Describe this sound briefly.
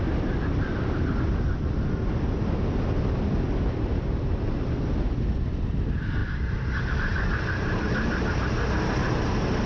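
Sodi rental kart's engine running hard at racing speed, heard from on the kart with wind on the microphone.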